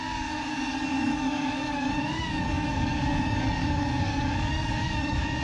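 FPV quadcopter's brushless motors and propellers whining steadily, the pitch wavering a little as the throttle changes, with a low rush of wind on the onboard camera's microphone.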